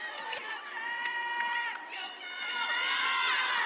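Several women's voices shouting long, high-pitched held calls, which pile up into a group of overlapping yells near the end.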